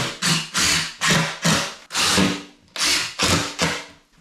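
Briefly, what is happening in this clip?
Scattered knocks and thumps as a ceiling panel is lifted and fitted.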